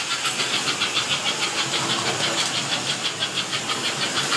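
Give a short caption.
American Flyer S-gauge toy steam locomotive pulling freight cars: a few clicks.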